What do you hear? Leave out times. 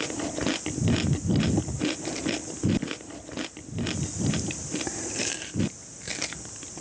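Close-miked eating: crunching bites of raw onion and chewing mouthfuls of mutton biryani eaten by hand, with many irregular mouth clicks.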